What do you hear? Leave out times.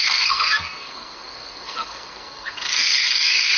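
Laughingthrush (khướu đầu xám) singing: a dense run of overlapping chattering calls.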